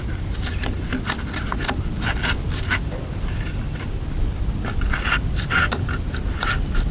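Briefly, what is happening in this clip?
Pencil scratching on the wood of a timber post in short, irregular strokes, scribing the contour of the stone beneath onto the post.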